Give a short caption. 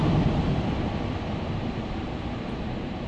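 Taiwan Railways EMU3000 electric multiple unit pulling away and running past in an echoing underground station.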